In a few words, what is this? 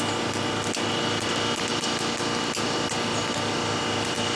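twig fire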